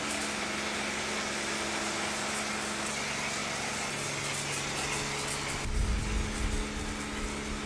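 Pressure washer spraying snow foam through a foam cannon: a steady hiss of spray over the even hum of the washer's motor and pump. About six seconds in, a low rumble joins it.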